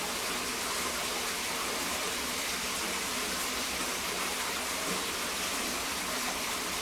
Birštonas, Lithuania, hidden well
Some kind of hidden, closed well in the park near mound. Small omni mics inside.